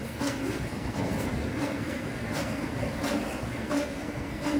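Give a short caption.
A freight train's open-top wagons rolling past at speed: a steady wheel-on-rail rumble with frequent sharp clicks and clacks from the wheels.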